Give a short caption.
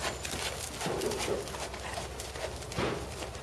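Hoofbeats of a Percheron/Thoroughbred gelding cantering on dirt arena footing, a run of soft repeated thuds.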